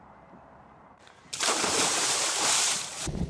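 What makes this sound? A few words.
water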